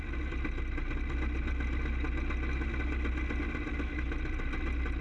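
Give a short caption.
Small go-kart engine idling steadily while the kart sits still, heard from a camera mounted on the kart's frame, with a heavy low rumble throughout.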